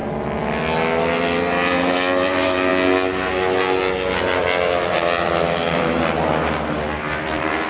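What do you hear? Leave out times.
Propeller airplane flying low overhead: a steady engine and propeller drone swells and fades.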